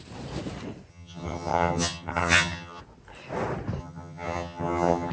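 Husky–malamute mix grumbling in several short, low vocal bursts, the complaining noises of an annoyed dog that has just been moved.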